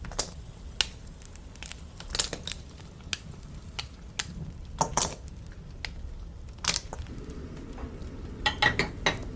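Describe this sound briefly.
Kitchen handling sounds: scattered clinks and knocks of ingredients and utensils against a stainless steel mixing bowl and saucepan, over a low steady hum.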